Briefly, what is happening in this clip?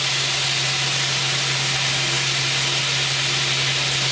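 Chicken pieces sizzling in hot oil in a cast iron skillet.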